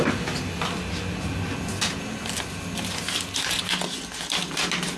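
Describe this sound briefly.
Paper envelope being handled and opened and a greeting card slid out.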